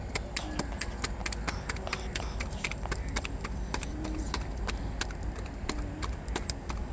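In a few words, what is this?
dough patting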